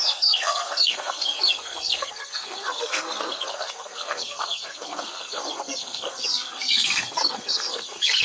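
A flock of free-range chickens: chicks peeping constantly in quick, high, falling peeps, with hens clucking lower beneath. Two brief scuffling noises come near the end.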